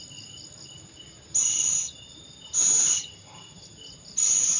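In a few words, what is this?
owl chick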